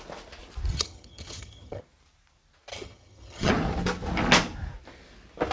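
A wooden door being handled and opened: a click about a second in, then a loud scraping rattle a little past halfway, and a few knocks near the end.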